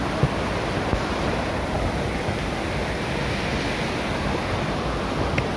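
Steady rush of a shallow stream running over rocks, with a couple of faint clicks.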